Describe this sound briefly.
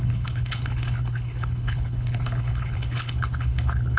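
A cat crunching and chewing dry kibble, a faint, irregular run of small crunches and clicks, over a low steady hum.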